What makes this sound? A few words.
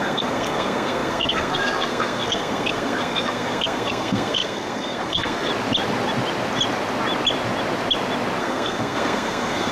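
duck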